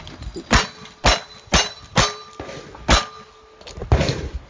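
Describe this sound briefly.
Gunfire on a cowboy action shooting stage.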